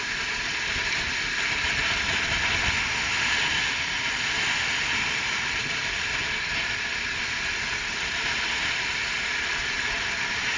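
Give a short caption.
A 390 cc four-stroke kart engine running at racing speed, heard from on board with a steady hiss.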